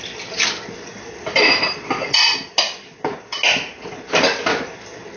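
A utensil clinking and scraping against a skillet as fried rice is scooped over to one side of the pan: about a dozen sharp, irregular clinks with a short ring.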